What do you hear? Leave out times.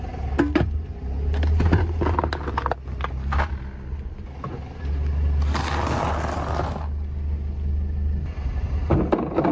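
A car tyre rolling over objects on asphalt and crushing them, with crunching and crackling as biscuits and a pretzel break up under the wheel.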